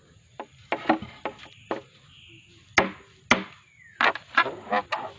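Machete blade chopping into a hollow bamboo pole at its node: about a dozen irregular sharp knocks, each with a short ringing tail, the two loudest about half a second apart near the middle. The strokes score the culm all round so it can be opened flat into sasag bamboo panelling.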